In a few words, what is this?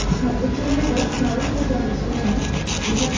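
nail file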